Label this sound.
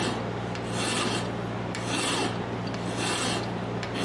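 hand file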